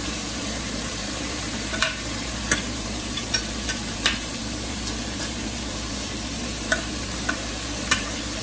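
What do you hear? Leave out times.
Pork chop pieces frying in oil in a pan, a steady sizzle.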